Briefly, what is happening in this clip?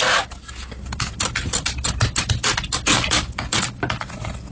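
LEGO plastic bricks being pulled apart by hand and with a brick separator, giving many sharp clicks and the clatter of loose pieces dropped onto a pile on a table.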